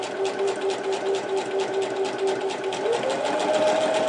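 Singer Heavy Duty electric sewing machine running, its needle stitching through a sheet of paper with a fast, even clatter of strokes. About three seconds in, the motor's whine rises in pitch as the machine speeds up.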